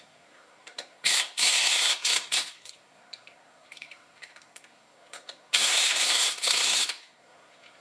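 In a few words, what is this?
impact wrench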